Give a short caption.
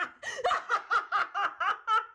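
A woman's loud, hysterical laughter.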